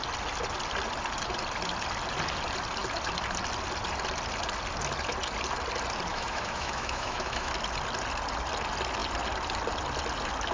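Small stream trickling over rocks into a shallow pool, with many fine splashes and drips. It stops abruptly near the end.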